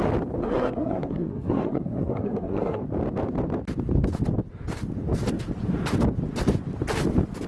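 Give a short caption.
Wind buffeting the microphone: a loud, continuous rumble that swells and eases with the gusts.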